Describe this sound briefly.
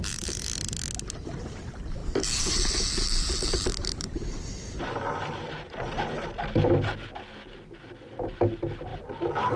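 Sea water splashing and slapping against a plastic fishing kayak rocking in chop, with scattered knocks and scrapes from the rods and gear on board.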